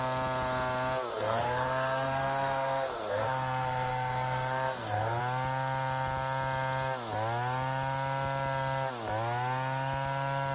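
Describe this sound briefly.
Large two-stroke chainsaw running at full throttle through a log.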